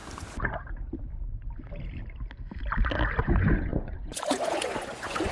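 Muffled underwater water noise with low rumbling and thuds as a large fish struggles in a gill net, heard through an underwater camera. About four seconds in, the sound opens up to water splashing at the surface as the net is worked.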